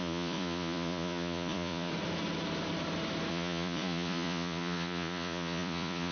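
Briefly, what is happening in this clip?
Diesel engine of a Hyundai crawler excavator running steadily under load while it digs, with a steady whine over the engine noise.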